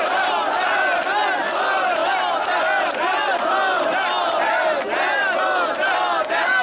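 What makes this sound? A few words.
crowd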